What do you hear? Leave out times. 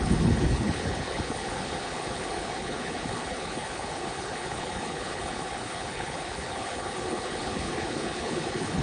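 The BMW X5's climate-control blower is running, with cool air rushing steadily out of the dash vents and the engine idling underneath.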